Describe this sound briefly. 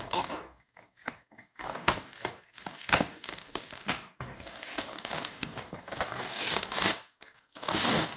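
Gift-wrapping paper being torn and crumpled by hand in irregular bursts of rustling.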